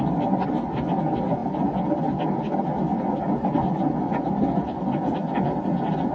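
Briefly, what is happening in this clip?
Steady rain falling on a wooden deck.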